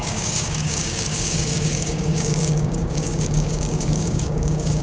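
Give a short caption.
Plastic bread bag rustling and crinkling as it is handled, over a steady background hum.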